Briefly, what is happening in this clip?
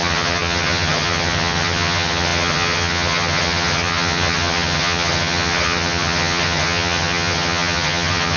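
Water of the National September 11 Memorial reflecting pool's waterfall falling down the pool walls: a steady, even rush.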